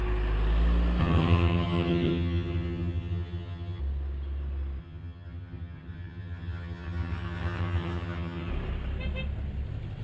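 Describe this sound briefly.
Low rumble of vintage vehicle engines running.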